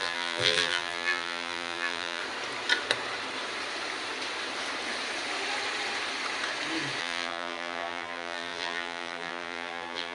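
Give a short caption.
Potatoes and peas sizzling steadily in hot oil in an aluminium pressure-cooker pan.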